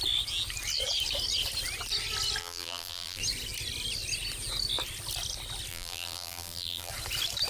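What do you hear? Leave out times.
Birds chirping over a steady low rumble, with a faint thin high whine throughout.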